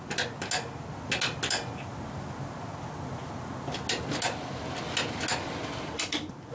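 Switches being worked, sharp mechanical clicks coming mostly in pairs about a third of a second apart, about five pairs in all. In the second half they come from the floor-mounted high/low beam dimmer switch being stepped on.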